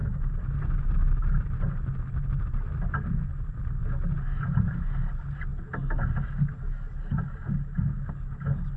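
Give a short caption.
Water slapping against a small fishing boat's hull and wind, with frequent short knocks and clatters of the boat and gear.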